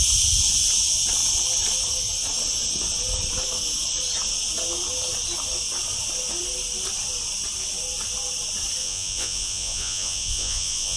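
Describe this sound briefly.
A steady high-pitched chorus of chirring insects.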